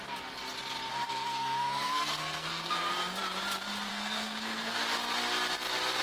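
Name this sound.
race car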